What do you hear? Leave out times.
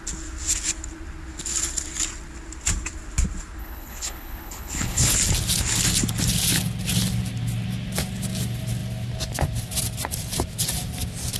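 Gloved hands scraping and rustling through frozen leaves and snow in a stone fire pit.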